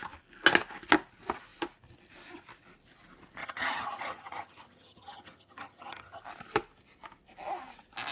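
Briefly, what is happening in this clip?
A cardboard retail box being opened by hand: its flap is pulled open and the inner box slides out, with irregular scraping and rustling of card and a few sharp knocks.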